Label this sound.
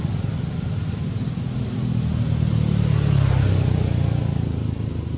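traffic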